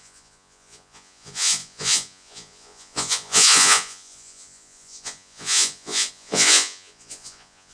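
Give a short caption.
Masking tape being pulled off its roll and pressed around the edges of a wooden canvas frame, in a series of short rasping pulls.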